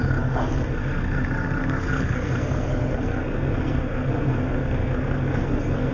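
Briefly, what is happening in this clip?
Mercedes-Benz Citaro city bus engine idling steadily while the bus stands at a stop.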